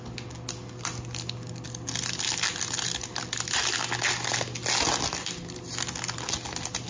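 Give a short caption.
Foil wrapper of a baseball-card pack crinkling as it is torn open.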